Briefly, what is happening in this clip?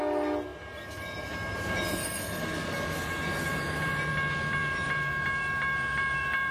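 Train horn sounding four long multi-note blasts, the last two close together, over a steady high-pitched whine.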